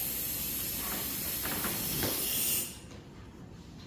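A steady hiss that cuts off suddenly about three seconds in, leaving only quiet room tone.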